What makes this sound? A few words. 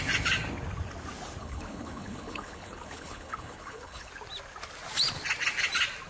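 bird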